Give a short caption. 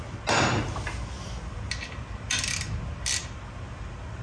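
Hand socket ratchet worked in short strokes, tightening bolts on a Kawasaki KFX 400 engine, each back-swing a brief clicking burr.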